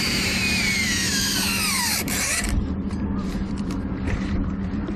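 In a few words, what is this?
fishing reel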